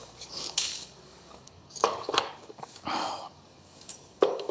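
A metal butane gas lamp and its canister adapter being handled and set aside on a table: a string of irregular light clicks and knocks with a brief rustle in the middle.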